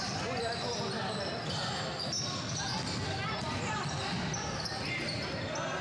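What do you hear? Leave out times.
Basketballs bouncing on a wooden gym floor amid the overlapping voices of many players, echoing in a large sports hall.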